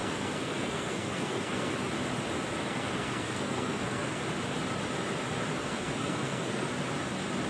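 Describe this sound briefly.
Steady, dense running noise of cotton spinning-mill machinery, textile preparation machines such as combers and a lap former running together, with a constant low hum and a few faint ticks.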